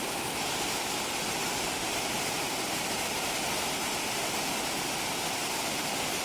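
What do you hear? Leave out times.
Steady rush of water pouring over a mill dam spillway.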